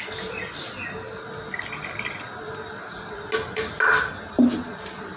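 Low background hush, then about three and a half seconds in four sharp knocks and clinks of a utensil against an earthenware cooking pot, the loudest with a short ring.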